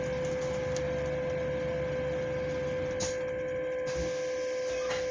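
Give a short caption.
Steady high-pitched whine, one held tone with fainter overtones, from a bus's fan, which the uploader finds weird, heard inside the bus over the low rumble of the running vehicle.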